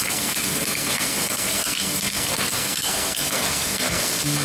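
Finely chopped red onion sizzling in hot oil in a pan, a steady hiss with frequent sharp crackles and pops.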